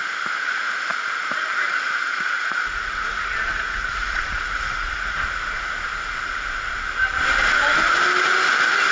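Shallow cave stream running steadily, a constant watery rush. A low rumble joins from about two and a half seconds in, and the water grows louder about seven and a half seconds in.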